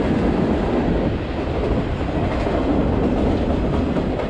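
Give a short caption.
Freight cars rolling past at close range: a steady rumble of steel wheels on rail, with the clickety-clack of wheels over rail joints.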